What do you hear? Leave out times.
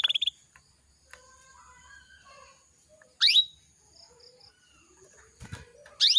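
Female canary calling to a male.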